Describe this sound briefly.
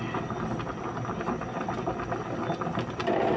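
Pot of saluyot leaves and bamboo shoots bubbling steadily on a stove.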